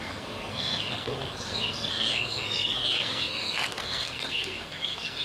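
Small birds chirping in the background, a steady scatter of short high chirps, with a few sharp clicks about three and a half seconds in.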